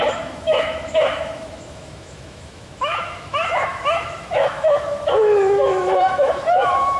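A pack of beagles baying as they run a rabbit's track. A few barks come first, then a short lull, then from about three seconds in several dogs bay together, with longer drawn-out bawls near the end.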